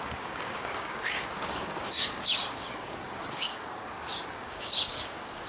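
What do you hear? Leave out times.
House sparrows chirping in short, sharp notes, bunched in quick clusters and thinning out later.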